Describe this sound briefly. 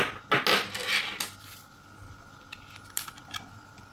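Small steel hair-clipper blade parts clinking and clattering as they are handled and set down.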